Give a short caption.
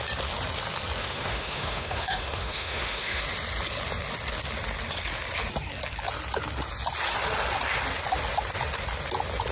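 Beaten egg frying in oil in an aluminium kadai.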